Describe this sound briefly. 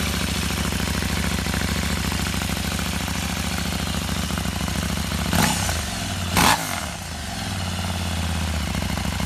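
KTM 890 Duke R parallel-twin idling through its stock silencer with a decat pipe.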